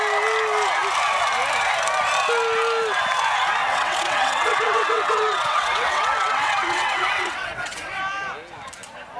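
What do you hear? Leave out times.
Crowd of football spectators shouting and cheering a goal.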